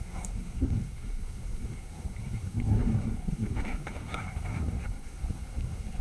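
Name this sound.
underwater noise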